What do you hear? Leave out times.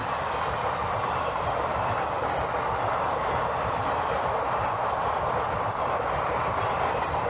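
WAP-4 electric locomotive horn sounding a series of long blasts on approach.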